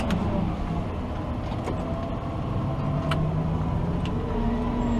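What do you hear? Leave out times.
Fendt 828 Vario tractor's six-cylinder diesel running under way, heard from inside the cab: a steady low drone with whines that slide up and down in pitch as speed changes.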